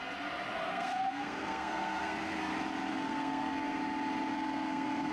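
Modified AMR500 Roots-type car supercharger, driven by an electric motor and used as an aerator air blower, starting up: its whine rises in pitch over about two seconds, then holds steady and noisy.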